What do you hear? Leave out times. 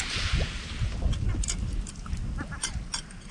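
Campfire embers crackling.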